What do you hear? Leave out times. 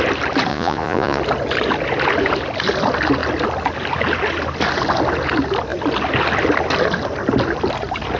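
Kayak paddle strokes on calm river water: the blades dip and splash and water drips and patters off the paddle.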